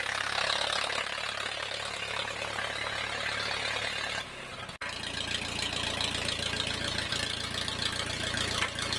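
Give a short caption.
1933 Fordson Model N tractor's four-cylinder engine running as it is driven, its note shifting a few times.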